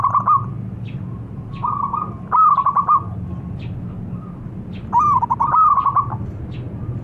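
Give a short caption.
Zebra dove (perkutut) cooing.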